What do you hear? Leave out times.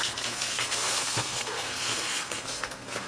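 Styrofoam packaging rubbing and scraping against a cardboard box as it is slid out and handled.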